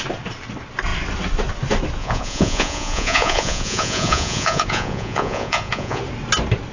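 Scattered clinks and knocks of plates, a steel bowl and chopsticks as fried udon is dished out, over a low steady rumble.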